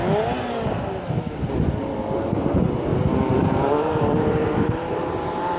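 Rally car engine at full throttle on a gravel special stage, heard from a distance: the pitch climbs sharply after a gear change about half a second in, then holds and rises slowly before fading away near the end. Wind buffets the microphone throughout.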